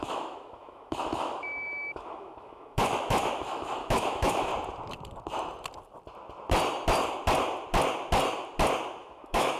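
A shot timer beeps once, briefly, about one and a half seconds in, giving the start signal. About a second later rapid pistol fire begins from a single-stack 1911-style pistol: roughly twenty sharp shots in quick pairs and strings, each ringing off the range, until near the end.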